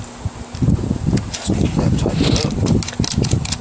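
Irregular small clicks and taps of wire connectors being handled and pushed into a solar charge controller's negative terminal, over low thumps and rumble.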